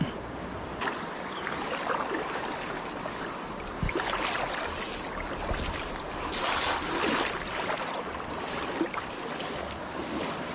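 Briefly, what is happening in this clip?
Steady rush of river water with gusts of wind buffeting the microphone.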